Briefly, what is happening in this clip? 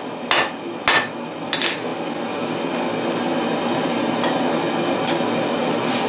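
Hand hammer striking red-hot Damascus steel on an anvil.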